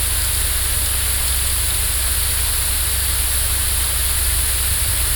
aubignan, greenhouse with activated water sprinkler
Inside another green house. Here with activated water sprinkler. The sound of the sprayed water in the long plastic folio tube.
international topographic field recordings, ambiences and scapes